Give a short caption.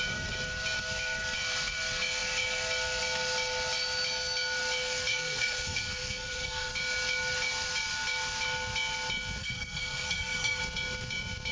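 Canadian National 2-8-2 steam locomotive No. 3254, standing, letting off steam in a loud steady hiss, with several held tones ringing through it.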